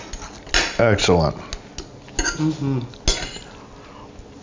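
Metal forks clinking and scraping on dinner plates while pie is cut and eaten, with a few sharp clinks standing out.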